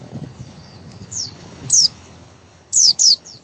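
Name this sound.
white-eye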